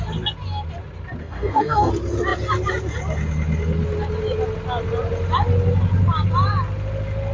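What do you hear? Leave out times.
Jeepney engine and road noise heard from inside the open rear passenger cabin.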